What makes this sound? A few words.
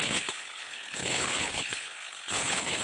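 demolition hammer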